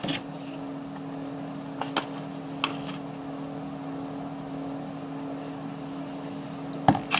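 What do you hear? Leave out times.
A steady low electrical hum in the room, with a few small clicks and taps of plastic craft pieces being handled.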